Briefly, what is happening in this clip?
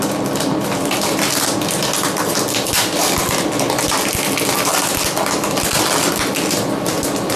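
Foil wrapper of a Pokémon booster pack crinkling as it is torn open by hand.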